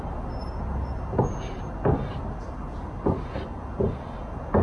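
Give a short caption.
Covering iron being pressed and moved along the edge of fabric stretched over an aircraft tail stabilizer, making about ten irregular light knocks and taps over a low steady hum.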